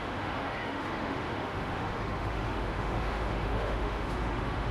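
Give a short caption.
Airbus A320-family jet airliner landing: engine noise over a steady rush.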